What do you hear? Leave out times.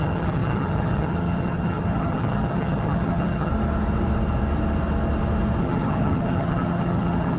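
Engine room of a diesel-electric locomotive with its 20-cylinder MTU 20V4000 prime mover and auxiliaries running: a loud, steady low drone with a faint steady high whine over it.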